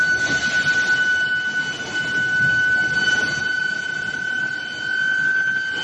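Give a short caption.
Steel billet induction heating furnace running: a steady high whine from the induction coils, with fainter overtones above it, over a rough machine rumble from the roller conveyor drives.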